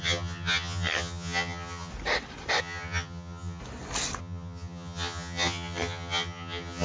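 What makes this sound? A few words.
dog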